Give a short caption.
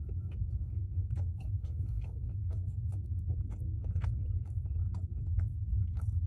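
Close-up chewing and biting of French toast sticks dipped in syrup, with many short mouth clicks scattered throughout, over a steady low hum.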